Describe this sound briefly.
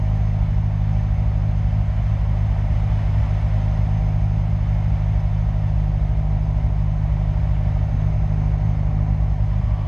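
Single-engine light aircraft's piston engine and propeller droning steadily on approach, with a rush of air past the wing-mounted microphone.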